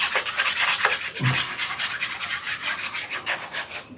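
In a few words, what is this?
paper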